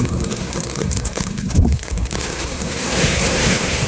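Wind buffeting the phone's microphone, with a single loud low thump a little under two seconds in and a rising hiss near the end.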